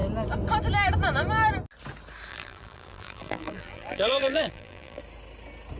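Low rumble of a car's cabin on the move, with a woman's voice over it, cut off suddenly about one and a half seconds in. Then a quieter roadside background with a short burst of voice.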